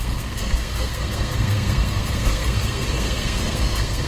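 Steady low rumble from a motorcycle riding at road speed on wet asphalt: engine noise mixed with wind on the bike-mounted camera's microphone.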